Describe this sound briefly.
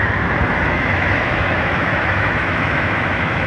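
Car road noise heard from inside a moving car.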